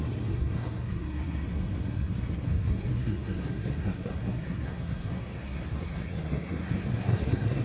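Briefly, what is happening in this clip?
Diesel freight train passing, led by an EMD SD70M-2 and two GE GEVO locomotives.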